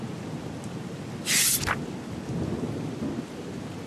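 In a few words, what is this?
thunderstorm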